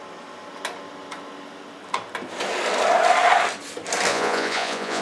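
A desktop computer tower being handled on a wooden desk: two light clicks, then the metal case scraping across the desktop in two stretches as it is turned round, over the faint hum of the running PC.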